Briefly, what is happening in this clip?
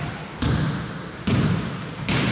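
Basketball being dribbled on a hardwood court.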